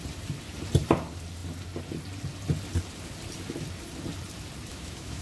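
Chayote, carrot and sweet potato frying in oil in a pan, a steady sizzle with scattered pops, the loudest pair about half a second in.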